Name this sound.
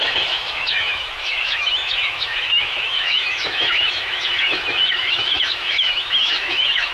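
animal chorus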